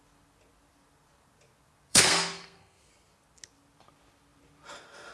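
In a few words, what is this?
bang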